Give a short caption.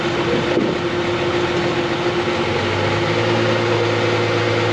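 Chrysler 300's engine idling steadily.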